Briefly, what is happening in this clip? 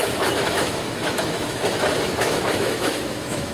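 Diesel locomotive moving slowly through a rail yard, its engine running with a steady low tone while the steel wheels clatter over rail joints, with some wheel squeal.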